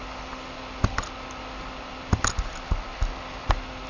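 Computer mouse clicking as checkboxes are ticked and unticked on screen: about eight short, sharp clicks, some singly and some in quick pairs, starting about a second in, over a faint steady hum in an otherwise near-silent room.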